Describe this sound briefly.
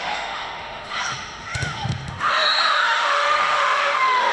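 Volleyball rally in a large gym: the ball is struck several times with dull thuds while players shout calls to each other.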